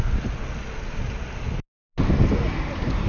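Wind rushing over the microphone of a camera carried on a moving bicycle, a steady low rumble that drops out completely for a moment just past halfway.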